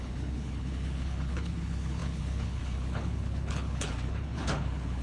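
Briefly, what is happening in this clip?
JCB tracked excavator's diesel engine running steadily with a low drone, with a few short knocks scattered through it.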